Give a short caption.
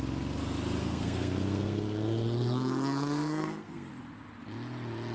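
A car engine accelerating hard.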